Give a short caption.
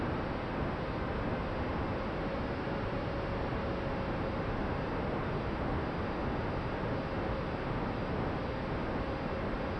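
Steady rush of airflow over a small RC plane in flight, picked up by its onboard camera's microphone. Under it a faint electric motor and propeller whine wavers slightly in pitch.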